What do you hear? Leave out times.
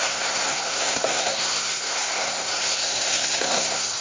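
Marinated mutton sizzling in hot oil in a pressure cooker as it is stirred with a steel ladle, which clinks against the pot now and then.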